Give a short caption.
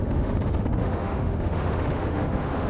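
Wind rushing over the microphone from a moving vehicle, over a steady low road and engine rumble.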